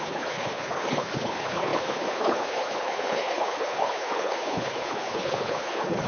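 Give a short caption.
Sea water sloshing and lapping against a steel ship's hull and the boat, a steady rush of water noise.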